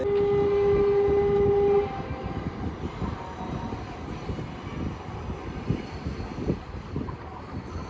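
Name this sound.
train horn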